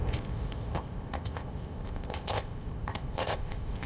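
A small cardboard trading-card box being handled and opened: light, irregular clicks and taps of card stock, about ten in four seconds.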